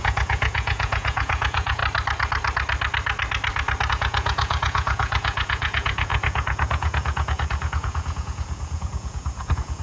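1950 John Deere Model A's two-cylinder engine running with an even, rapid beat of exhaust pulses. It grows louder to a peak about three seconds in, then fades as the tractor moves away.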